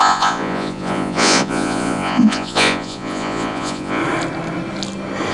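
Cabbage filling being spread by hand in a baking dish: a few light taps and soft scrapes, with a short hissy rush about one and a half seconds in and another near three seconds.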